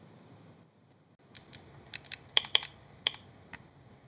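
Computer keyboard keys tapped in a quick, irregular run of about nine light clicks, starting about one and a half seconds in, loudest around the middle.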